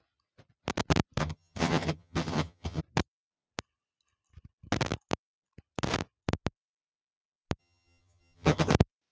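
Crunching on white chalk-like sticks right at a clip-on microphone: bursts of crisp crackling bites in short clusters, with pauses between them and a couple of single sharp snaps.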